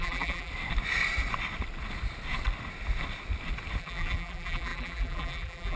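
Wind buffeting an action camera's microphone: an uneven low rumble of soft, irregular thumps over a faint steady hiss.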